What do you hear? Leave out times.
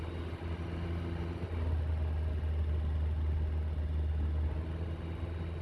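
Honda Accord VIII's 2.4-litre K24Z3 four-cylinder, heard at its custom open intake with a K&N filter and the intake resonator removed, pulling up through the revs.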